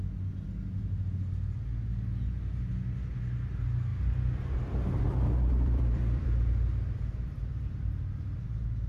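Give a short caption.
Road traffic: a steady low rumble.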